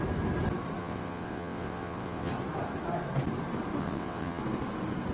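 Steady machinery noise of a battery module assembly line. A low rumble drops away about half a second in, and two sharp clicks come about a second apart near the middle.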